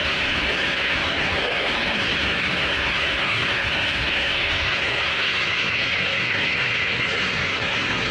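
OO gauge model train running past on the layout's track, a steady rushing noise of wheels and motor that eases off a little near the end as the train moves away, over background chatter.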